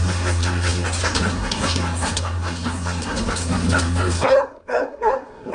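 A dog barks four times in quick succession, loud, starting about two-thirds of the way in. Before the barks there is a steady low hum with dense rustling and clicking.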